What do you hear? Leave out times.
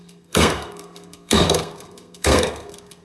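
Hammer blows on a steel punch, driving a T60 Torx bit out of its 1/2-inch drive socket clamped in a vise.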